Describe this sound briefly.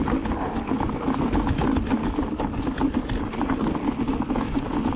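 Mountain bike riding down a rough, stony dirt trail.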